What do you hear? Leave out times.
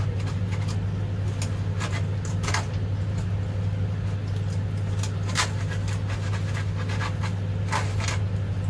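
A spoon scrapes and presses boiled azuki beans through a wire-mesh sieve over a stainless-steel bowl, mashing them for red-bean paste, with an occasional sharp metal click against the sieve or bowl. The beans are a little too firm, which makes slow going. A steady low hum runs underneath.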